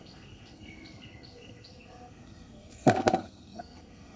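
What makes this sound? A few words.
birds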